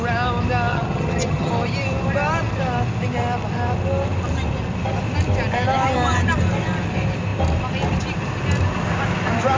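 Steady low rumble of engine and road noise inside a moving car cabin at highway speed, with voices over it.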